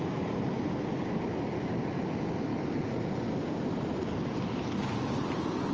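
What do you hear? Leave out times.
Steady rush of river current flowing over rocks, an even, unbroken noise.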